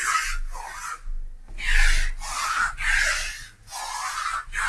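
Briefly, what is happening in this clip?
Trading-card packaging being opened by hand: a few sharp clicks.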